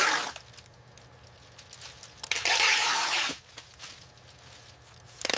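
Foil insulation sheeting crinkling and tearing as it is handled and taped, in three crackly bursts: a short one at the start, a longer one about two seconds in, and a short one near the end.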